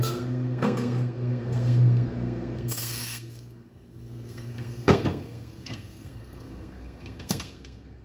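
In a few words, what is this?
tools and parts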